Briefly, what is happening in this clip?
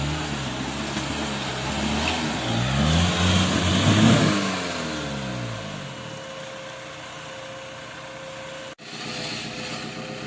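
Suzuki Samurai 4x4 engine revving under load off-road, the revs rising and falling in repeated surges.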